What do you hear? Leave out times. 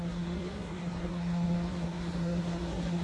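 An R211A subway car running, heard from on board.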